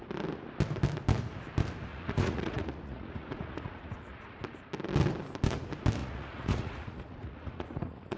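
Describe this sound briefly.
Fireworks display.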